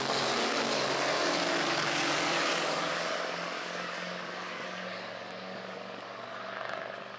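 Two diesel pickup trucks drag racing at full throttle, a steady engine drone that fades over the second half as they pull away down the strip.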